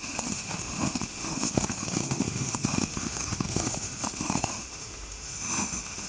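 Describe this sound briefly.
Small firework ground fountains (Lesli Joystick and Glitzerregen) burning on asphalt, a steady hiss with dense small crackles as they spray sparks.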